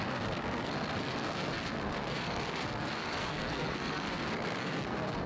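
Loud, steady wind rush on the microphone of a bicycle-mounted camera moving at about 35 km/h.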